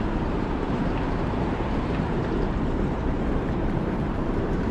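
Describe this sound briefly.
Steady traffic noise of a busy city road.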